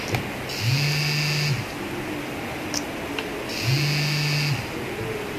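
Small vibration motor buzzing faintly twice, about one second each time, with a steady low hum: each buzz is the motor switched on by an Arduino when a press on the force-sensitive resistor reads above the 1000 threshold. A few faint clicks come before and between the buzzes.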